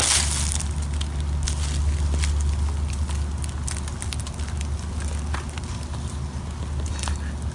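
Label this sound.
puppy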